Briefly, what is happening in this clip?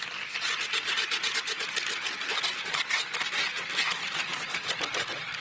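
Ice auger boring through ice.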